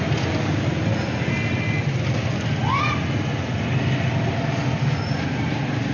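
Steady low rumble of street traffic and engines, with a brief rising whistle-like tone about two and a half seconds in.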